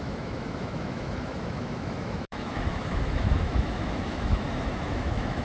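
Steady rush of a rocky stream's water running over rock slabs and a small rapid. It breaks off for an instant about two seconds in, then carries on a little louder with some low rumbling, and cuts off abruptly at the end.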